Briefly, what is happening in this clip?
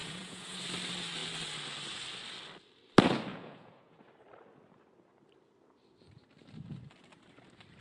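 New Year's fireworks: scattered firecracker pops and distant reports.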